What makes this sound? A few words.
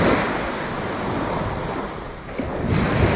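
ocean waves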